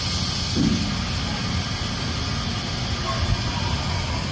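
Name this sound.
hiss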